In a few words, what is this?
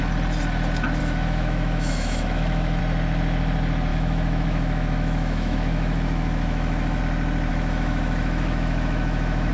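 tractor engine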